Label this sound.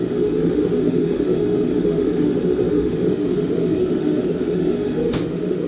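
hammer on anvil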